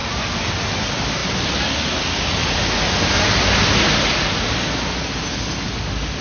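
City street traffic noise, with a taxi passing close that swells to its loudest about halfway through and then fades.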